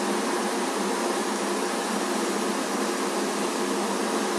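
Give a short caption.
Paint booth air and fans rushing steadily. Over them.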